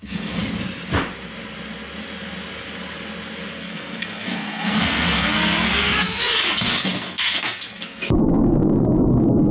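FPV racing quad's brushless motors spinning up, a loud whirring whine that swells and rises in pitch, with a few sharp knocks near the middle as a propeller that was not screwed down tightly flies off. About eight seconds in, the sound changes abruptly to a deep, low rumble with a steady hum.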